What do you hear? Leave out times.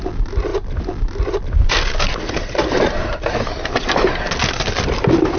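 Rummaging through a box of papers and clothing: irregular rustling and crinkling with scattered light knocks.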